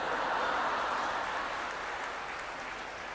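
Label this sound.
crowd laughter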